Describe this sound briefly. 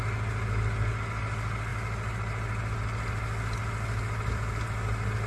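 Diesel engines of a Bull backhoe loader and farm tractors running steadily, with a strong low hum.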